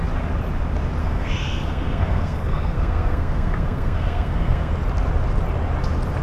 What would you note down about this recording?
Köln, Mülheim, pedestrian bridge at the harbour, parakeets (Psittacula krameri) in the trees, quite common in Cologne. Pedestrians, bikers, a ship passing by, (Sony PCM D50, Primo EM172)